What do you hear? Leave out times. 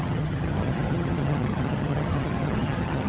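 Storm wind blowing steadily and buffeting the microphone, a dense even rush that is heaviest in the low end, with no thunderclap.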